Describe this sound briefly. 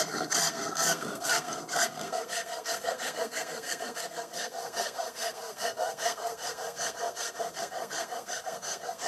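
Hand file cutting into a walnut gunstock in rhythmic, evenly spaced push strokes, shaping the pistol grip.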